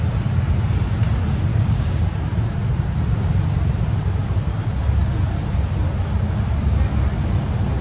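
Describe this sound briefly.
Insects droning outdoors: one constant high-pitched buzz that holds steady throughout, over a low, steady rumble.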